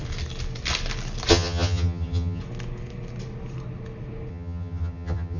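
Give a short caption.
Cellophane wrapper of a Panini Prizm basketball cello pack crinkling and tearing as it is pulled open.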